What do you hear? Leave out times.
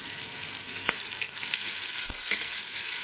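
Chopped garlic sizzling in hot oil in a stainless steel pot while a wooden spoon stirs it.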